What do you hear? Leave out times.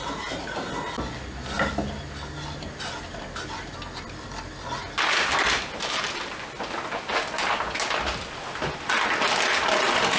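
A wooden spoon stirs milk and sugar in a stainless-steel saucepan, with light scrapes and clicks.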